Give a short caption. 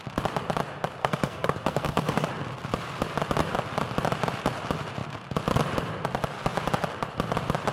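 Consumer fireworks firing without a break: a dense, continuous run of bangs and crackle from multi-shot items and their bursts overhead.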